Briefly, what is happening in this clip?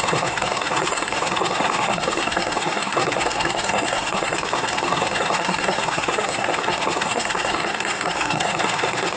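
Janome 813 sewing machine stitching fast and steadily while an embroidery hoop is guided by hand for free-motion embroidery.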